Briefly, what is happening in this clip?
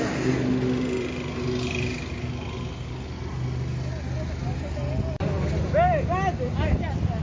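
Roadside traffic: motor vehicle engines running steadily.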